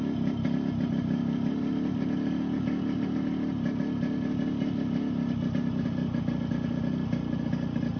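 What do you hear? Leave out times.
A Yamaha RX100's single-cylinder two-stroke engine running steadily. It is firing on a stand-in ignition coil from an old-model Splendor motorcycle, which does not give it its full power.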